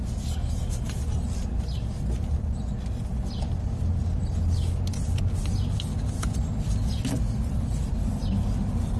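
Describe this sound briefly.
Scattered sharp clicks and knocks of a gloved hand working parts and tools in the Honda 3.5 V6 engine bay.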